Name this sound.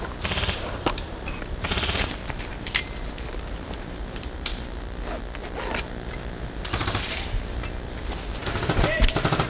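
airsoft gun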